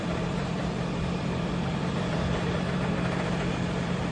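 Fire engine's diesel engine running steadily at idle, a continuous low drone.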